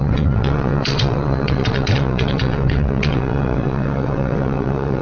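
Computer keyboard being typed on in quick, irregular key clicks that stop about three seconds in, over a low steady hum.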